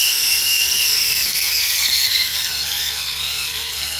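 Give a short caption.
Cordless drill whining steadily as it turns a blacksmithed driver tool, screwing a red auger-type earth anchor into the ground.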